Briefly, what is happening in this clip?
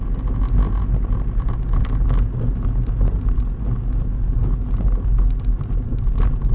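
Car driving at road speed, heard from inside the cabin: a steady rumble of engine and tyres.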